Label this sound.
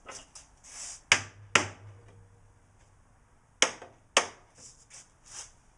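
wood knocking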